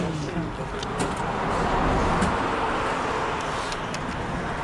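A road vehicle going past, its noise rising to a peak about one and a half seconds in and then fading.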